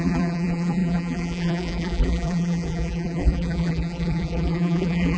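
Heavy diesel truck engines running steadily, a low hum that steps slightly up in pitch about four and a half seconds in.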